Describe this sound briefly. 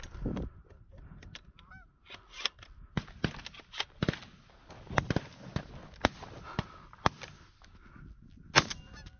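Geese honking over and over in short calls.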